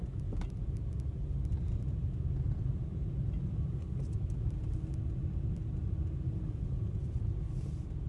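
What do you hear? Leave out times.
Steady low road and engine rumble heard inside a car's cabin as it drives slowly in queued traffic, with a faint steady hum above it.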